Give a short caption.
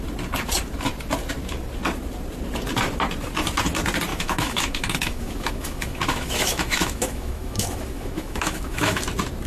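Kittens playing with a large plastic water bottle and a torn plastic label: irregular light clicks, taps and crinkles of claws and paws on the plastic and the tile floor, with a few sharper clicks among them.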